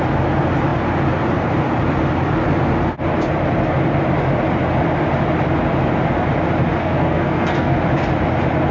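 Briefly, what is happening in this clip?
Steady cabin noise of a Boeing 737-800 at cruise altitude: the even rush of airflow over the fuselage with the low hum of its CFM56-7B engines.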